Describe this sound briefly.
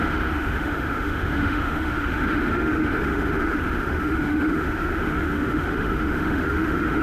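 Steady rush of airflow over the action camera and its housing while flying under a paraglider.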